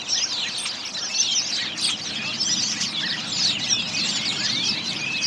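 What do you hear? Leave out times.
A flock of small songbirds chirping and chattering continuously, many short calls overlapping into a dense chorus.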